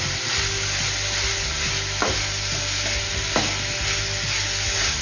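Sliced onions, curry leaves and green chillies sizzling in hot oil in a steel pan while being stirred with a steel spoon. The spoon knocks against the pan three times.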